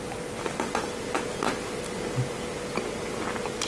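A chocolate sandwich biscuit being bitten and chewed: a few faint, short crunches between one and two seconds in, and one more near the end.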